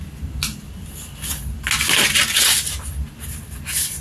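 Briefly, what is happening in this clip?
Sublimation transfer paper peeled off a freshly heat-pressed wooden coaster, and the paper sheets handled, in a few short, faint rustles.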